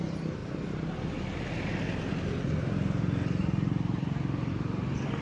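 A motor vehicle engine running close by, steady, growing a little louder midway and then easing off.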